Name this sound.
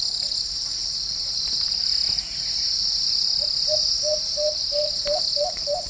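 dove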